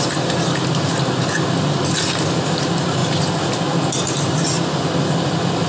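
Metal spoon scraping and clinking against an aluminium kadai as a thick, saucy potato curry is stirred, in a few short scrapes and clicks over a steady low hum.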